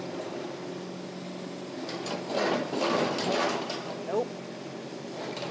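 Kubota KX71-3 mini excavator's diesel engine running steadily. From about two to three and a half seconds in there is a louder spell of scraping and clatter as the dozer blade pushes sandy dirt and the tracks drive forward.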